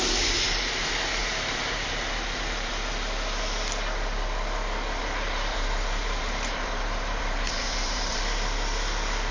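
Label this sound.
car engine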